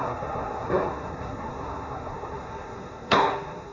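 Two knocks, a soft one about a second in and a sharper, louder one near the end, over a faint steady hum.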